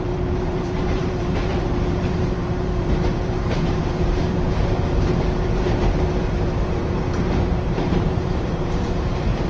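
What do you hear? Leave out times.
Hankai Tramway streetcar running, heard from inside the car: a steady rumble of wheels on rail under a constant hum.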